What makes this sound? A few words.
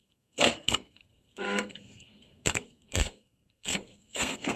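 taps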